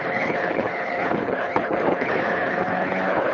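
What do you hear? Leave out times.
Motor scooter engine running at a steady cruise, heard from the rider's seat with wind noise on the microphone.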